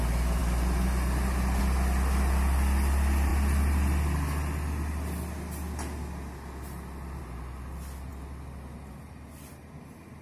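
Heavy diesel truck driving past, its deep engine drone loudest about three and a half seconds in and then fading as it pulls away.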